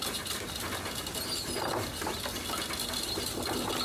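Naked mole-rats giving short chirps and scuffling against each other, a few brief sounds scattered through, the loudest about two seconds in, over a steady low hum.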